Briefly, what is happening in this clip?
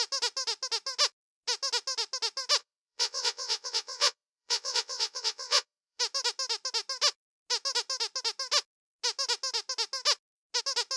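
Squeaky dog toy being squeezed.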